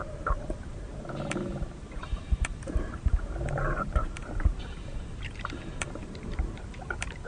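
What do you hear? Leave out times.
Underwater sound picked up by a camera held below the surface: a muffled low rumble and gurgling with scattered sharp clicks.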